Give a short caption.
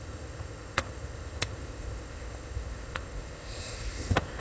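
Scattered light clicks and taps of small gear being handled on a camp table.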